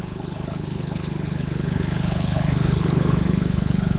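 A small engine running with a fast, even putter, growing louder over the first two seconds or so.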